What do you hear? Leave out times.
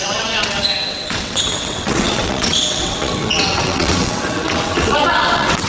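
Basketball game on a hardwood gym floor: the ball bouncing and thudding repeatedly, sneakers squeaking in short high bursts, and players calling out to each other.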